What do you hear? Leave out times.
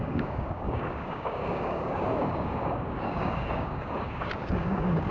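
Wind buffeting the microphone over rushing water.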